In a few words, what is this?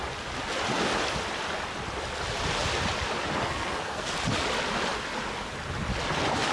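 waves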